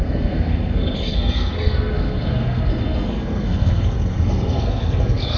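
Birds chirping in the trees, a flurry of quick high chirps about half a second in and again near the end, over a steady low background rumble.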